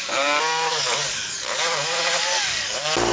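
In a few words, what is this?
hammer drill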